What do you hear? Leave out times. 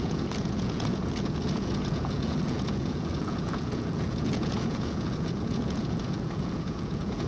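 Steady road noise heard inside a car driving on an unpaved dirt road: a low rumble from the tyres and engine, with many small rattles and ticks from the rough surface.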